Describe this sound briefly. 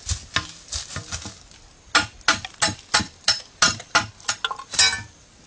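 Sharp knocks on green bamboo.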